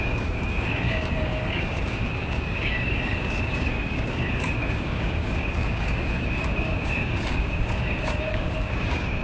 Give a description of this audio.
Nautical basin, shipbuilding with the wind - recorded with ZoomH4